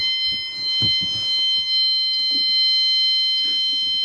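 Fire alarm sounder giving one steady, continuous multi-pitch tone for a bomb alert set off from the fire alarm panel; it cuts off suddenly near the end. A few low knocks sound beneath it.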